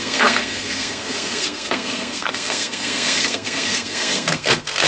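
Paintbrush rubbing and dabbing resin into biaxial fiberglass cloth, a steady scratchy brushing with a few light knocks.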